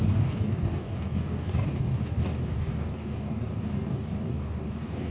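Steady low rumble of a car's engine and tyres heard from inside the cabin while driving along at an even pace.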